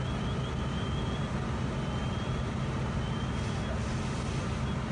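Heavy truck engine running steadily, a low hum with a thin steady whine above it. Short high chirps repeat in quick groups during the first second or so, then fade to a few longer faint notes.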